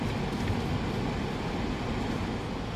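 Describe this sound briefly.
Steady road noise inside a moving car's cabin: tyres on pavement and engine rumble.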